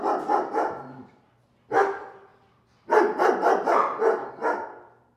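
Dogs barking in quick runs of several barks a second, with short pauses between the runs and one lone bark about two seconds in.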